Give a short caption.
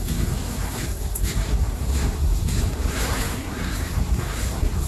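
Wind buffeting a phone's microphone outdoors, a low, uneven rumble that rises and falls.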